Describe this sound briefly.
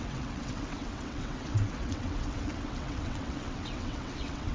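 Heavy rain falling, with scattered sharp drop hits.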